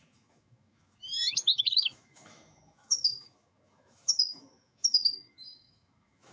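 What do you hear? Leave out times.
Common linnet singing.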